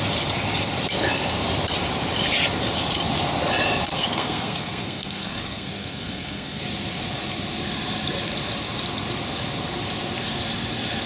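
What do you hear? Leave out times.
Steak and onion frying in a stainless steel pot over a campfire, with a steady sizzle.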